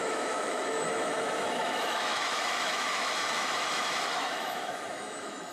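Model jet turbine running: a loud, steady rushing roar with a high-pitched whine that climbs and then falls away.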